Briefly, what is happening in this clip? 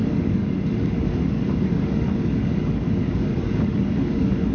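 Steady cabin noise inside a Boeing 737-800 on final approach: the CFM56-7B engines and airflow make an even, low-heavy noise, with a faint thin whine above it.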